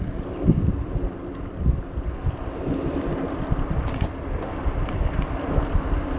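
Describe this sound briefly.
Wind buffeting the microphone of a handlebar-mounted camera on a moving bicycle.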